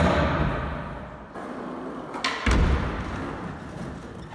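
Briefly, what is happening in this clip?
Skateboard on a concrete floor.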